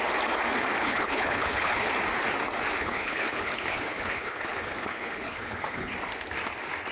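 Audience applauding, loudest at first and slowly tapering off. A dull thump near the end.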